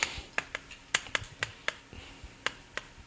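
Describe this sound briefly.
Chalk writing on a chalkboard: a quiet string of sharp, irregular clicks as the chalk strikes the board, with short scratchy strokes between them as characters and lines are drawn.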